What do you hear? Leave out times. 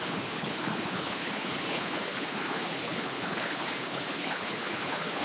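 Steady wash of surf breaking along a sandy beach, an even hiss without distinct wave crashes.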